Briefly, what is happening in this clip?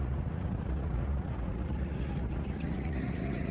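Go-kart engine running hard, heard from on board the kart, its pitch rising and falling as it accelerates out of corners and lifts into them, over a steady rush of noise.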